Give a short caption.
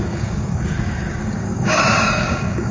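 Bare front hub and brake rotor of a 2010 Chevy Malibu spinning off the ground with a steady low rumble, a noise the owner pins on a failing right front wheel bearing.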